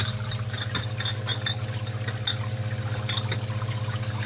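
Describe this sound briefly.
1/4 HP Barracuda utility pump running with a steady low hum, driving water that sprays up into upturned glass beer bottles and splashes back into the sink. Scattered light clicks of the glass bottles knocking as they are twisted on their nozzles.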